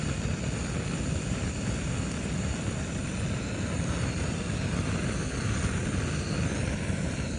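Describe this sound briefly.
Handheld gas torch with a brass nozzle burning steadily, a constant rushing noise heaviest in the low end, as its flame is played over a carcass to singe off the fur.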